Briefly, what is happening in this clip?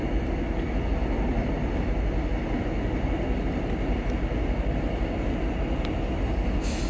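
VIA Rail passenger train rolling past, a steady low rumble of wheels on rails.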